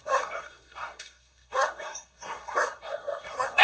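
Dogs barking in short, irregular barks, with a brief lull about one and a half seconds in.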